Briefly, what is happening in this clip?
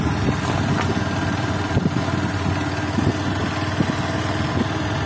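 Motorcycle engine running at steady revs under a continuous low rumble, with no change in pace.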